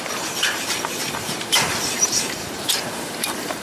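Scattered light metallic clicks and ticks, about five in all, as wire pigtail ties are twisted to fasten hardware cloth to a steel-wire armature.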